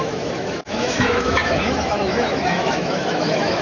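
A crowd of spectators chattering: overlapping voices with no clear words. The sound cuts out for an instant about a second in.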